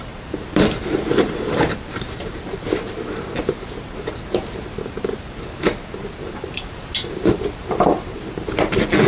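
Knife blade cutting open a cardboard shipping box: scattered scrapes and sharp clicks, busier near the end as the box is handled.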